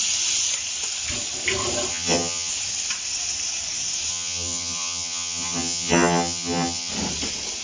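Chopped onions sizzling in hot oil in a kadai: a steady hiss, with a brief louder sound about two-thirds of the way through.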